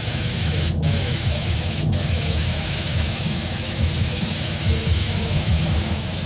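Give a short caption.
Spray gun hissing steadily as it sprays a coat of resin onto a foam core bulkhead.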